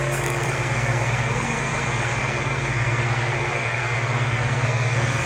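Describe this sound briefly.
An engine running steadily at one constant speed, a low even hum that does not change.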